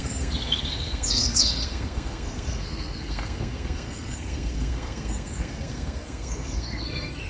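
Birds chirping and calling in short high notes, a quick burst of them about a second in and more scattered through the rest, over a steady low outdoor rumble.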